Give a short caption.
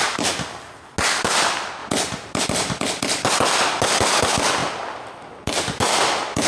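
Consumer fireworks going off in a long barrage.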